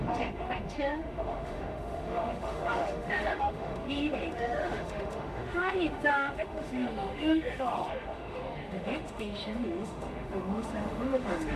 Sinsing, Kaohsiung - Take the MRT
苓雅區 (Lingya), 高雄市 (Kaohsiung City), 中華民國, 1 February 2012, 12:20